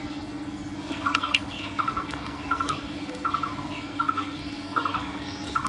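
A bird calling over and over, a short trilling chirp repeated about every three-quarters of a second, starting about a second in, over a steady low hum.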